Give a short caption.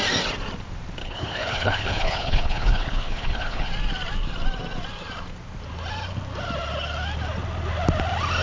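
Traxxas TRX-4 RC crawler's sensored brushless electric motor and drivetrain whining as it drives through mud and grass.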